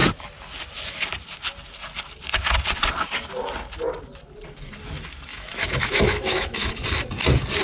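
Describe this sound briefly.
A hand tool scraping and scrubbing the rusty rear drum brake assembly of a Ford Transit MK6 in quick back-and-forth strokes.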